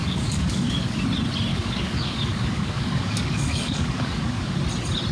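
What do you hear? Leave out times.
Small birds chirping in short, scattered calls over a steady low rumble, with a few sharp clicks.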